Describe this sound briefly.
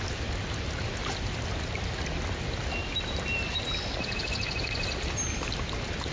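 Small stream running steadily over stones and debris as it refills after a blockage upstream was cleared.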